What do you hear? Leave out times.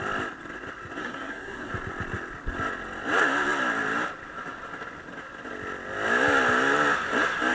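Dirt bike engine on a gravel trail, revving up and falling back through the gears.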